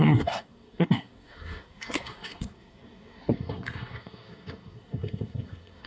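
A freshly caught fish thrashing in wet hands as it is unhooked, with irregular wet slaps and water splashing and dripping. The loudest slaps come in the first second or so.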